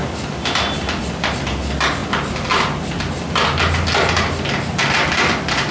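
Handling of a blood pressure cuff and its tubing on the arm: a string of short, irregular rustling and scraping sounds, with a faint low hum coming and going.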